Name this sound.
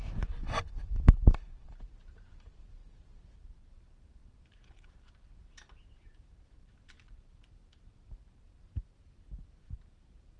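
handling noise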